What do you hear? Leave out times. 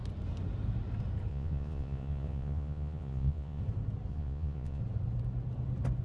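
Car driving on a rain-wet highway, heard from inside the cabin: a steady low drone of engine and tyre noise, with a few faint clicks.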